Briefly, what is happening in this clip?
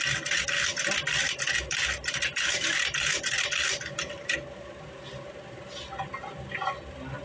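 Metal rifle parts clicking and rattling as they are worked by hand.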